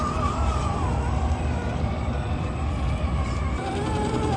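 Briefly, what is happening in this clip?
Electric motor and geared drivetrain of RC scale crawlers whining as they crawl through mud, the pitch wavering up and down with the throttle.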